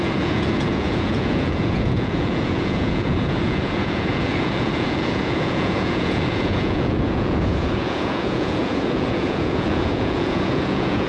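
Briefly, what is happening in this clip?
Jet engines of a Boeing 777 freighter touching down and rolling out: a steady rumble with a whine that falls slightly.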